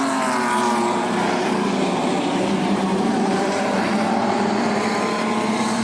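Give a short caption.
A field of speedway sports sedans racing on a dirt oval: several car engines running hard at once, loud and steady.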